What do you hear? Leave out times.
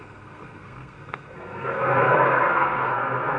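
Theatre audience laughing, heard on an old narrow-band recording.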